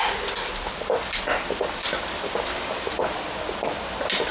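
A person drinking pop through a straw from a fountain-drink cup, with a string of short, wet swallowing clicks coming irregularly, about one or two a second.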